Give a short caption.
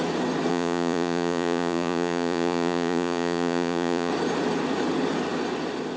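Borewell drilling rig running loud and steady while water and slurry blow out of the bore.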